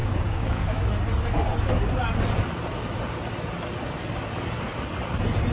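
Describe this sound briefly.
Steady road noise heard from inside a vehicle driving at speed: a low engine and tyre rumble with a hiss of road and wind noise.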